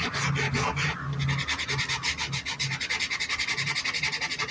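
Cotton bud rubbing pastel into Pastelmat paper to blend it: faint, quick, even back-and-forth scrubbing strokes.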